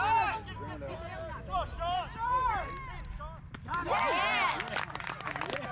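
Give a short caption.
Spectators shouting and cheering at a baseball game.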